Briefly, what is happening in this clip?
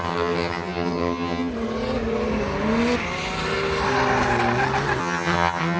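Two turbocharged BMW S54B32 straight-six drift cars revving up and down again and again while sliding, their engine pitch rising and falling, with the tyres squealing in bursts.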